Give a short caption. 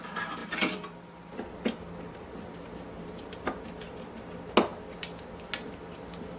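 Plastic lamp housing being handled and pressed into place on a stereo receiver's metal chassis: about a dozen irregular light clicks and knocks of plastic against metal, some with a short ringing.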